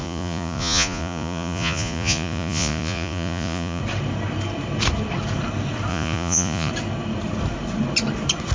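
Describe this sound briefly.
Budgerigars chirping: scattered short, high squeaks and small clicks.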